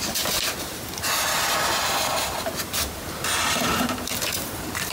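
Felt-tip marker drawn across folded card in a few strokes, a faint rubbing of the tip on the paper, with a couple of light clicks about half a second in.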